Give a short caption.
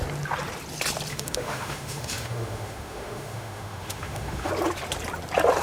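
Footsteps and the rustle of gear moving through dry leaves and brush, with irregular crackles, over the trickle of a small creek.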